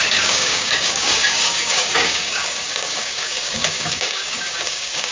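Broccoli florets sizzling in hot oil in a nonstick pot, stirred with a wooden spatula that scrapes and knocks against the pot. The stirring stops partway through and the sizzling goes on.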